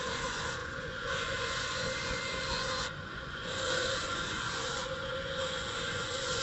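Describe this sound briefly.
Sawmill band saw ripping wood into thin 4 x ½ boards.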